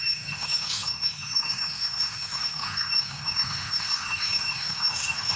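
Outdoor ambience of a steady, high-pitched insect drone, with faint scattered rustles and ticks.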